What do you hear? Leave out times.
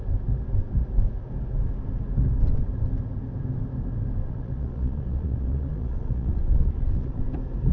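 Low, steady rumble of a car's tyres and engine heard from inside the cabin while driving on wet city streets.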